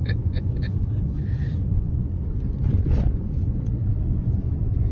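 Steady low rumble of a car on the move, engine and road noise heard from inside the cabin.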